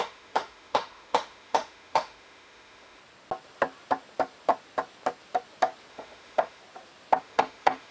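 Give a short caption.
Wooden mallet striking a steel chisel into a timber beam.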